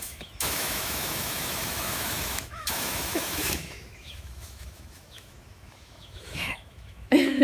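Water hissing from a garden hose spray nozzle in a steady jet, cutting off a little past three seconds in. Near the end a child's voice calls out briefly.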